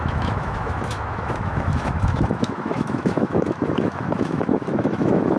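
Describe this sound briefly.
Footsteps and scuffing taps over a steady outdoor hiss.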